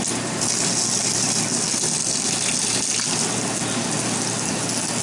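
Water spraying from a garden hose nozzle in a steady hiss, briefly louder twice, near the start and about two and a half seconds in.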